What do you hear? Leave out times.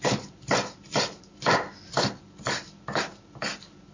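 Chef's knife dicing squid on a wooden cutting board.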